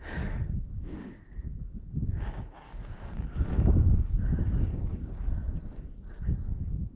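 Insects, crickets by the sound, chirring as one steady high tone, over uneven low rumbling noise that rises and falls in gusts.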